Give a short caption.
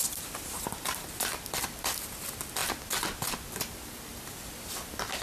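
Tarot cards being handled and shuffled in the hands.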